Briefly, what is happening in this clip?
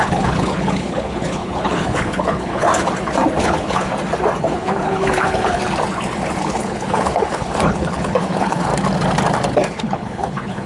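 Small boat engine idling with a steady low hum, with water sloshing and scattered knocks.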